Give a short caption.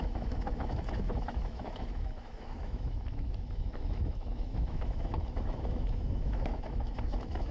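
Full-suspension mountain bike descending fast on a dirt trail: tyres running over dirt and stones, with frequent rattles and knocks from the bike over bumps. Wind buffets the microphone throughout as a steady low rumble.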